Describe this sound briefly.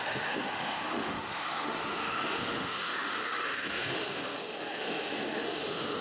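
Turbine engine and rotor of a radio-controlled scale CH-53 helicopter running steadily as it flies low.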